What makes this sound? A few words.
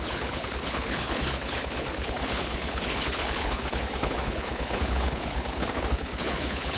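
submachine gun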